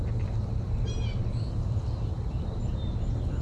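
A bird calls once about half a second in, a quick run of short high notes, over a steady low rumble.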